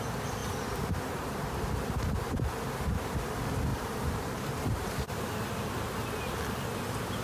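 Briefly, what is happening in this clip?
Honey bee colony humming steadily from an open hive: the low, even buzz of many bees on the frames.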